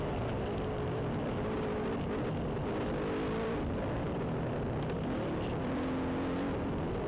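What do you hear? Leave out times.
Yamaha YZ250 two-stroke dirt bike engine revving hard as it is ridden along a rough trail, its pitch rising and falling with the throttle, loud and distorted on a helmet-mounted camera.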